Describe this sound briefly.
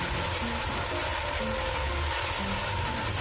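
Shredded napa cabbage sizzling steadily in hot oil in a pot, a continuous frying hiss.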